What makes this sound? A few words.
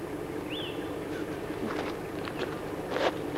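bird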